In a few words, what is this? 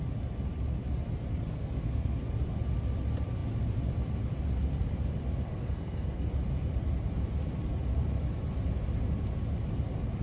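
truck engine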